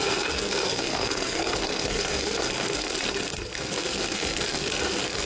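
Electric mixer grinder starts suddenly and runs steadily, grinding a thick mixture of cooked chana dal puran and rice-flour dough. Its sound dips briefly about three and a half seconds in.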